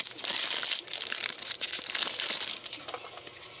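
Foil booster-pack wrapper of a Pokémon trading card pack crinkling as it is torn open and handled, loudest for the first two and a half seconds, then softer.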